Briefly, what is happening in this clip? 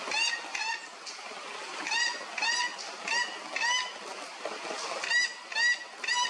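Plate-billed mountain-toucan calling.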